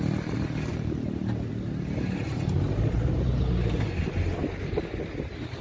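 A car driving along the road, its low engine note slowly falling as it moves off, over wind rumbling on the microphone.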